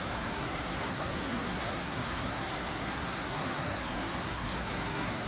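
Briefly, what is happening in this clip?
Rushing white water of river rapids and falls: a steady, even roar that does not change.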